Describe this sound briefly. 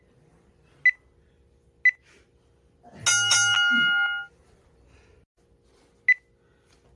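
Gym interval timer beeping.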